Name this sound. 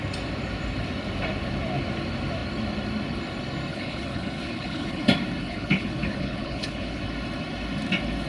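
machinery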